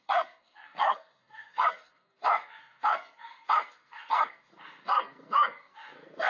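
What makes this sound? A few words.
dog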